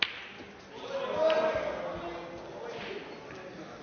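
Snooker balls clacking: two sharp clicks in quick succession, cue tip on cue ball and then cue ball on object ball. About a second later a swell of crowd voices rises and fades over two seconds.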